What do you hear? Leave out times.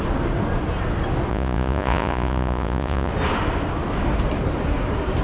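Street traffic noise: a steady rumble of passing road vehicles.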